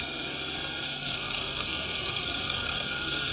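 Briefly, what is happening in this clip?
Fuji Electric FK319A-240R 3.5-inch hard drive (1993, about 4400 rpm) seeking continuously under a benchmark: rapid head-actuator chatter over the steady whine of its spindle. The uploader says this drive's bearings are pretty bad.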